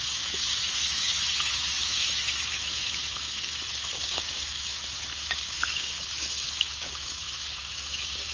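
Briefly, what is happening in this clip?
Smoked back bacon frying in a pan over a wood fire: a steady sizzle with scattered small pops.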